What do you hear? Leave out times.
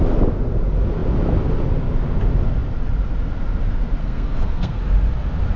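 A four-wheel-drive Jeep being driven through deep snow: the engine runs steadily under a constant low rumble of tyre and road noise.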